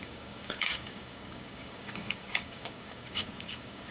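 Steel slide of a Rock Island M1911 .45 pistol being slid back onto the frame's rails: one sharp metallic click a little under a second in, then a few faint ticks.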